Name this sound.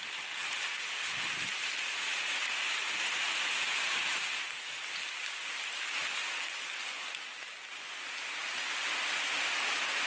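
rain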